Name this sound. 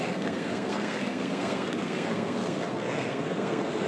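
motorcycle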